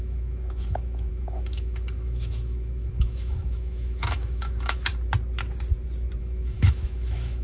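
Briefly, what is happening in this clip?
Plastic Lego pieces clicking and tapping as they are handled and pressed together.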